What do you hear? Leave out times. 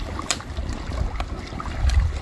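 Scattered clicks and knocks of twigs and split kindling being handled and set onto a small wood cooking fire, over a continuous low, gusting rumble of wind on the microphone.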